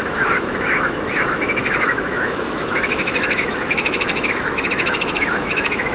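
Frogs calling: a run of short calls, each a rapid string of pulses, about one a second, over steady low background noise.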